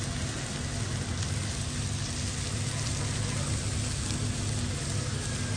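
Squid rings sizzling as they stir-fry in a hot wok: a steady hiss, with a low steady hum underneath.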